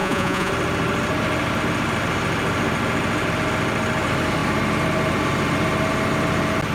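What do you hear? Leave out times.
Diesel engine of a backhoe excavator running steadily.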